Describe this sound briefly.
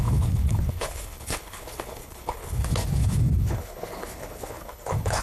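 Cardboard hobby box of football cards handled up close: lifted off a stack, turned over and its seal tape picked at and torn, in a run of small sharp clicks, scrapes and tearing sounds with several soft low rumbles of handling.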